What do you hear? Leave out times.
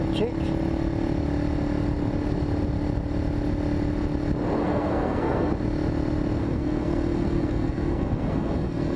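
Suzuki GS500E's air-cooled parallel-twin engine running at a steady cruise on the road, with wind rushing over the microphone.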